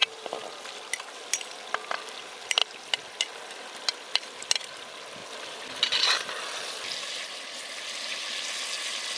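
Raw moose meat frying in hot oil in a cast iron pot, with many sharp spattering pops. About six seconds in it is stirred with a spatula, and after that the frying settles into a steady, louder sizzle.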